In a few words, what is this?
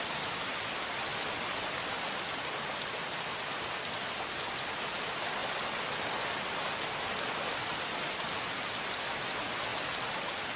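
rain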